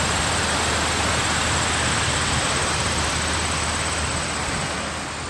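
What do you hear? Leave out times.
Insects trilling steadily at a high pitch over a broad, even hiss.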